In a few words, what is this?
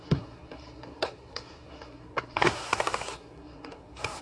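electric screwdriver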